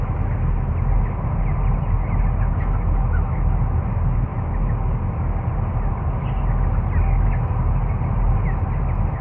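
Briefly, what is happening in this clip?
Many 21-day-old broiler chickens chirping and clucking over the steady drone of the shed's cone ventilation fans.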